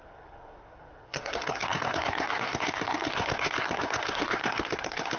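Planet Eclipse Gmek mechanical paintball marker firing a rapid string of shots. The shots start about a second in, run for about four seconds, and then stop.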